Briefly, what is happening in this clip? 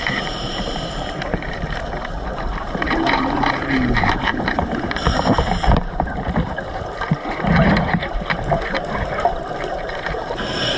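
Underwater sound of a scuba diver breathing through a regulator.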